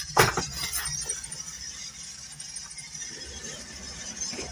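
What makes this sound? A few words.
car door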